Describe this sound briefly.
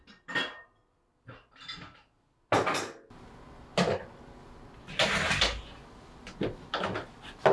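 Kitchen handling sounds: scattered clicks and knocks of dishes and cabinet fittings.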